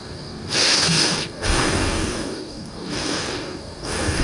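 A man's heavy breaths, partly through the nose: four in a row about a second apart, the first the loudest.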